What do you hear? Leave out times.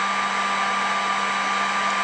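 Heat gun running steadily, a constant blowing hiss over a motor hum and a high whine.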